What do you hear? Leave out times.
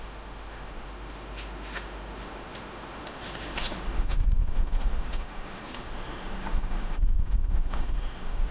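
Cooked field snail shells clicking against each other and against a toothpick as the snail meat is picked out, in scattered small clicks.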